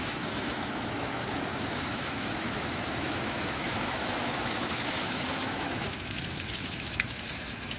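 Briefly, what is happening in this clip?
Garden hose spray nozzle spraying water onto a pickup truck's hood and windshield.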